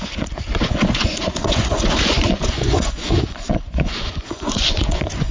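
A phone being handled and set down on a fabric cushion: irregular rustling and soft knocks that stop just before the end.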